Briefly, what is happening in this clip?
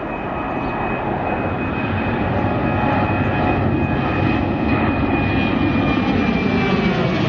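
Boeing 737-800's CFM56-7B turbofan engines at takeoff thrust, growing steadily louder as the airliner climbs out and passes overhead.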